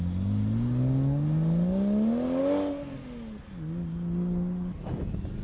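Porsche 911 Turbo's twin-turbo flat-six accelerating hard away, its engine note climbing steadily for about three and a half seconds before dropping off and settling. Near the end another car's engine revs up.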